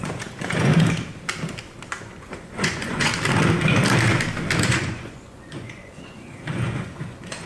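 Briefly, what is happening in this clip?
3D-printed mecanum wheels on a steel-framed base rolling across a wooden parquet floor: a rumbling clatter of the plastic rollers with scattered clicks and knocks, rising and falling in surges as the base moves back and forth.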